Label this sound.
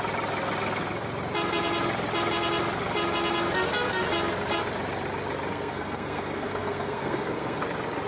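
vehicle horn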